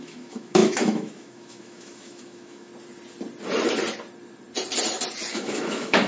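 Kitchen handling noises: a sharp, loud knock about half a second in, then two longer noisy bouts of clattering that start suddenly, near the middle and toward the end.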